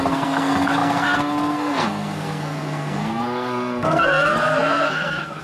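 Car engines held at high revs, dropping about one and a half seconds in and climbing again, then a louder burst of tyre squeal about three and a half seconds in, typical of cars launching off a drag-strip start line.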